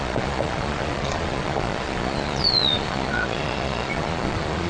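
Outdoor pond ambience with a faint steady hum, a few light clicks in the first two seconds, and a bird's single short descending whistle about two and a half seconds in.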